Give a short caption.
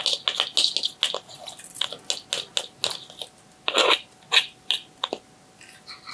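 Close-up handling sounds: sharp clicks, taps and scrapes of a metal spatula and plastic cosmetic containers against a glass baking dish as glitter is scraped out of a jar.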